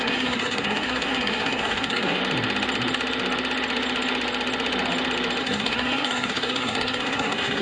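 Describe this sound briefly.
Film projector running: a steady mechanical whirr over a constant low hum.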